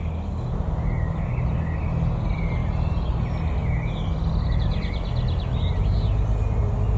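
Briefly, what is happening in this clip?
Small birds chirping and calling.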